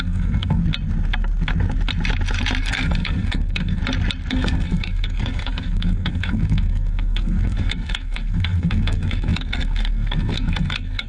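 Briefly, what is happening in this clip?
A double scull under way, heard from a camera fixed to its deck: a steady low rumble of wind and water on the microphone, with a fast, irregular rattle of clicks throughout.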